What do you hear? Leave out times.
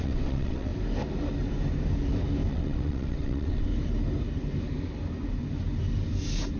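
Steady low rumble of a moving train, heard from inside the locomotive cab, with a few short sharp clicks as the wheels cross rail joints and points.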